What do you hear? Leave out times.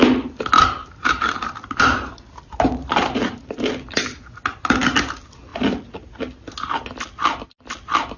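Close-up crunching and chewing of a bluish-white block of chalk: many sharp, irregular crunches as it is bitten and ground between the teeth, with a few heavier low thuds of biting.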